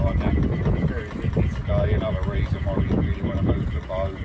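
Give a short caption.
12 V Whale Gulper diaphragm waste pump running, pushing black-water sewage through a hose into a plastic drum, with irregular gurgling and glugging as the drum fills.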